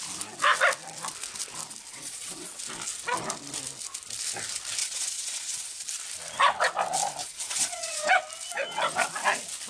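Puppies play-fighting, giving short barks and yips, loudest about two-thirds of the way through, followed near the end by several high yelps that bend in pitch.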